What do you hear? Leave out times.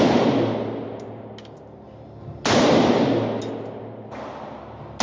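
AR-style rifle fired at a slow, steady pace.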